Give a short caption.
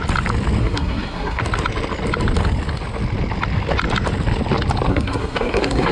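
Electric mountain bike riding fast down a loose rocky trail: tyres crunching and clattering over stones, the bike's frame and chain rattling, and wind buffeting the camera microphone.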